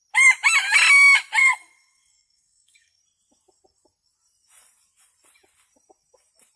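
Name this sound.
rooster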